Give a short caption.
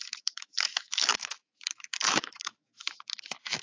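Trading-card pack wrapper being torn open and crinkled by hand.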